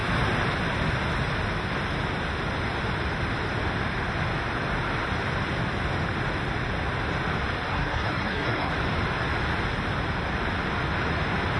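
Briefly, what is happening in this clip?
Hurricane-force wind and driving rain, a steady dense rush with no let-up, the gusts buffeting the microphone.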